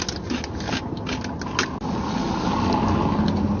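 Crinkling and clicking of plastic snack packaging being handled in a car, busiest in the first two seconds, with a low steady hum underneath from about halfway through.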